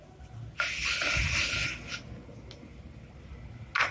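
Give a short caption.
Handling noise from hands working a rolled roti on a floured wooden rolling board.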